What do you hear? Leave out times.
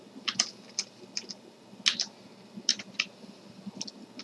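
Computer keyboard keys being typed, irregular light clicks coming in quick runs with short pauses between them.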